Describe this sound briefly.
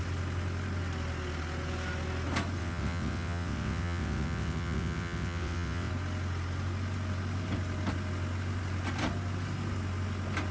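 Caterpillar E120B excavator's diesel engine running steadily as its bucket unloads soil into a dump truck, with a few sharp knocks of dirt and bucket against the truck's steel bed.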